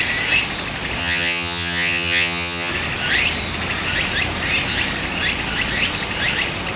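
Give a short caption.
Shallow stream trickling over a sandy bed, with cicadas calling at a steady level throughout.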